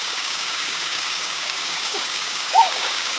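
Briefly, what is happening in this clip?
Stream and small waterfall running steadily, with scattered small splashes and water plinks as someone wades and grapples in the pool.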